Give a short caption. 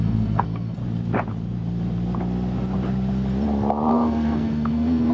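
BMW R1200GS boxer-twin engine running steadily under way on a gravel track.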